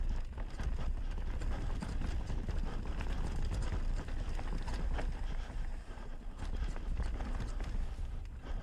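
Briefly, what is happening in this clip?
Mountain bike descending a dirt singletrack: a steady rumble of wind on the microphone under tyre noise on the trail and frequent rattles and knocks from the bike over bumps.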